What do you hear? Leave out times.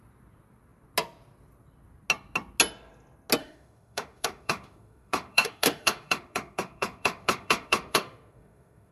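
Sharp metal strikes on a stuck Briggs & Stratton spin-on oil filter as a screwdriver is driven into the side of its canister to get leverage on it. A few single strikes come first.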